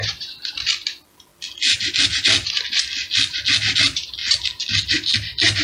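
Small junior hacksaw cutting through a balsa wood dowel in quick back-and-forth rasping strokes, about five a second. The strokes thin out and briefly stop about one and a half seconds in, then pick up again.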